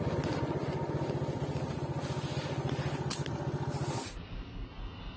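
Motorcycle engine running steadily under way, heard from the rider's back, with one sharp click about three seconds in. After about four seconds it cuts off abruptly to a much quieter outdoor background.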